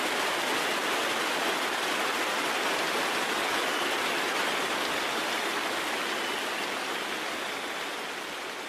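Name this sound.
rushing noise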